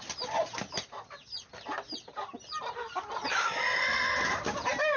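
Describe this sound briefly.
A flock of hens clucking continually, mixed with many small clicks and scuffles.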